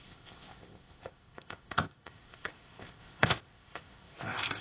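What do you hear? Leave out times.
Socket ratchet working loose the centre nut of an engine-mount bracket. A few sharp metal clinks come first.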